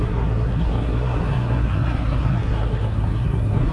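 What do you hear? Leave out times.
Car driving slowly in town traffic: a steady low engine and road rumble.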